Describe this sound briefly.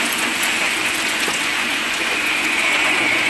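Breadcrumb-coated bread rolls sizzling steadily in hot oil in a frying pan, with fine crackles throughout.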